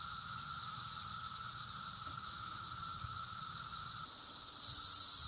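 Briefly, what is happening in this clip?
Dense chorus of Brood X periodical cicadas (17-year cicadas), males singing massed mating calls.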